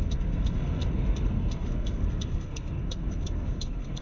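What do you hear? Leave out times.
Strong wind buffeting a parked car, a steady low rumble heard from inside the cabin.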